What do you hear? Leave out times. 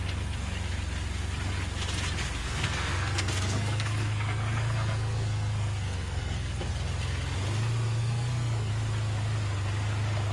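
Can-Am side-by-side engine running steadily under way, heard from the driver's seat.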